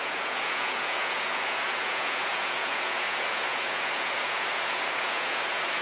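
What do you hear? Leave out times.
Yak-3U's Pratt & Whitney R-2000 radial engine running at display power under a loud, steady rush of airflow, heard from inside the closed cockpit.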